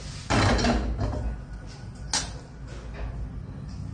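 Brief handling noises: a short scrape about half a second in, then a single sharp click just after two seconds, over a low steady hum.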